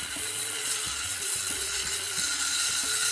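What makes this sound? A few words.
circular saw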